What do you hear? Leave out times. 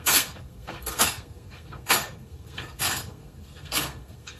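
A sheet of paper being torn by hand, piece by piece.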